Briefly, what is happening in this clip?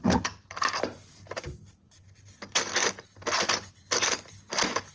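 Hard 3D-printed plastic engine parts clicking and clacking as they are handled and fitted together.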